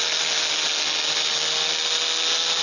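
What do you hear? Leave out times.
Electric angle grinder with an abrasive disc grinding steel, a steady grinding hiss over a motor whine whose pitch wavers as the disc is worked against the metal.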